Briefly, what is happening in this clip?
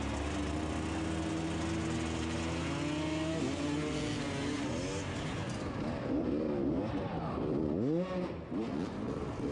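Dirt bike engines racing at full throttle.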